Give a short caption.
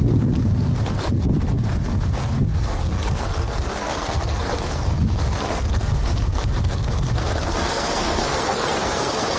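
Wind buffeting the microphone with a low, gusty rumble.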